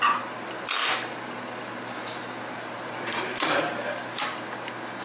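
Light metal clinks and clatters as a laptop's copper heat-pipe heatsink is worked loose from the motherboard and handled, with two louder knocks about half a second in and about three and a half seconds in, and a few small ticks near the end.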